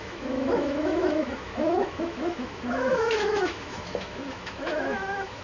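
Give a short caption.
Litter of 2.5-week-old Belgian Malinois puppies making a steady stream of short whines and whimpers.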